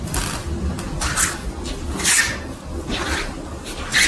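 A person exercising, with short swishing sounds about once a second. The loudest comes a little past two seconds.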